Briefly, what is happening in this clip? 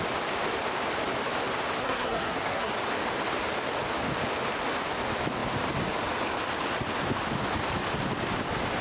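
Steady, loud rush of a mountain stream cascading over boulders below a waterfall, with wind buffeting the microphone.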